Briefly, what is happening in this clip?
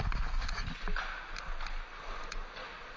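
Skateboard wheels rolling over a concrete skatepark floor, a steady rumble with sharp clicks and knocks.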